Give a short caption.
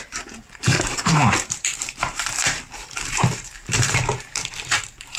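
A cardboard gift box being handled and its flaps pulled open, with the crinkle of packaging and tape being pulled loose: a run of irregular rustles, taps and clicks.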